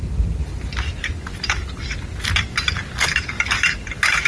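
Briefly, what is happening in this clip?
A large tipi tent being unpacked by hand: scattered light clicks and clinks of its parts being handled.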